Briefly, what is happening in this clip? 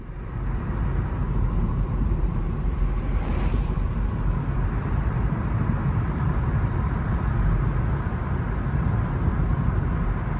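Car driving along.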